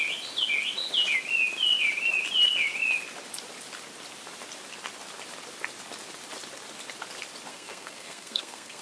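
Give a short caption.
Steady rain falling, with scattered drop ticks. A songbird sings two long phrases of quick, varied notes.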